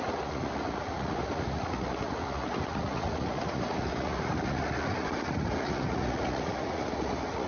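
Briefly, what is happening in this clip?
A 1/8-scale live steam train running along its track: a steady rumble with wheels clattering on the rails.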